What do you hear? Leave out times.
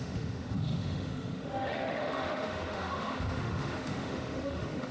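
Volleyball rally in a large echoing sports hall: the ball is struck and hit again and again with sharp thuds.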